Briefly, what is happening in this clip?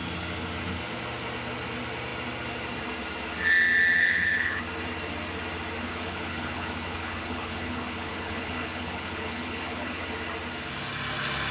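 Tormach PCNC 1100 CNC mill running.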